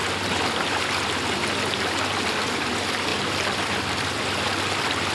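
Tour boat's motor running steadily under way, a constant low drone under the rush of water along the hull.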